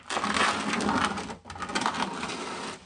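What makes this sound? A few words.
fuel tank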